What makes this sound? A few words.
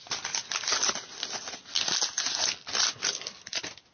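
foil wrapper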